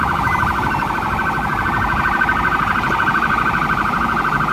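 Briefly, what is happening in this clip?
Police siren sounding a fast, steady warble.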